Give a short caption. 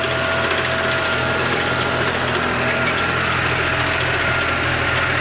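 Tractor engine running steadily under load, driving a Maschio BC 160 flail mulcher through grass.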